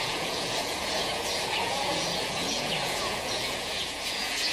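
Outdoor ambience: a steady background hiss with small birds chirping on and off throughout, short quick falling chirps.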